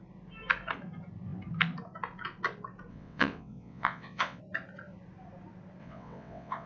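Computer keyboard keys being typed: single irregular keystrokes, a dozen or so over about five seconds, then a last one a little later, over a faint steady hum.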